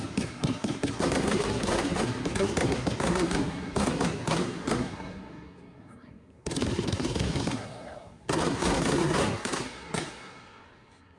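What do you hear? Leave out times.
A 60-shot, 30 mm consumer firework compound cake (Röder/Gaoo Hammer SL60-03) firing rapid strings of shots with loud salute bangs.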